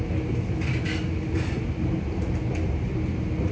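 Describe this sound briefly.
Interior of an MTR SP1900 electric train running on the line.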